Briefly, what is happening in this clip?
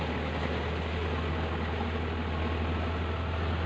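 Powertrac Euro 55 tractor's diesel engine running steadily under load while pulling a rotavator through wet paddy-field mud.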